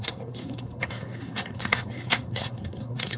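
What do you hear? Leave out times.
Support material being pried and broken off a 3D-printed plastic enclosure with small hand tools: irregular scraping, crackling and clicking of plastic.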